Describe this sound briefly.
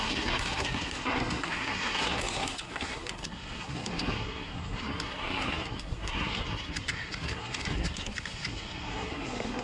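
Rocky Mountain Slayer mountain bike descending a dirt trail: steady rushing of the tyres over the ground with dense clicking and rattling from the bike, and wind buffeting the camera microphone.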